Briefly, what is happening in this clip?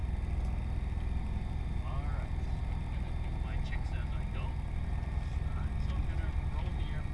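Piston engine of a single-engine propeller aircraft running at low power, heard from inside the cockpit as a steady low drone.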